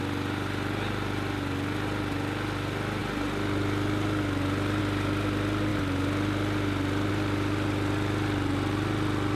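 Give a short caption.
Mountfield SP470 self-propelled petrol lawnmower engine running steadily at an even pitch while its newly fitted drive cable is tested.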